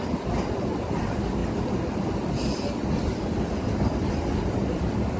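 Electric multiple unit (EMU) local train running, heard from on board: a steady low rumble with wind buffeting the microphone.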